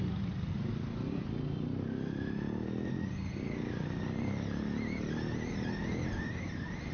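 Busy city street traffic: motorcycle and car engines running and passing in a steady low rumble. From about two seconds in, a high thin tone wavers up and down above it.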